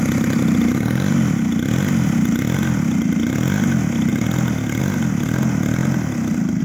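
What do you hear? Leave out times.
DLE twin-cylinder two-stroke gasoline engine of a giant-scale RC Super Decathlon running steadily as the plane taxis.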